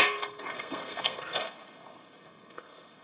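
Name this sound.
hand tool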